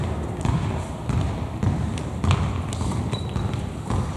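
Basketball being dribbled on a sports-hall floor: a steady run of echoing bounces, a little under two a second.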